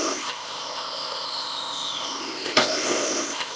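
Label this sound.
miter saw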